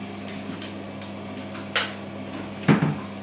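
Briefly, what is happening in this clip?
A steady low hum with a few short knocks and clicks on top.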